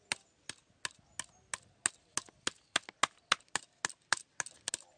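Wooden block beating a raw chitol (clown knifefish) fillet on a banana leaf: a steady run of sharp slaps, about three to four a second. The pounding loosens the flesh from the skin.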